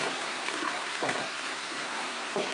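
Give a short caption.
Steady rain falling.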